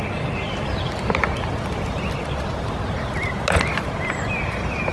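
Two goats butting heads: a couple of light knocks just over a second in, then one loud sharp crack of heads clashing about three and a half seconds in.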